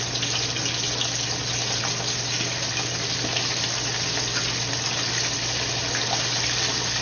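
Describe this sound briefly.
Battered chicken wings deep-frying in a wok of hot oil: a steady, dense sizzle of bubbling oil.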